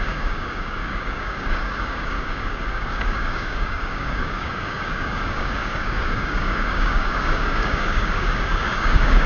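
Steady rush of the Nenana River's whitewater rapids around an inflatable raft, with a sharp click near the end.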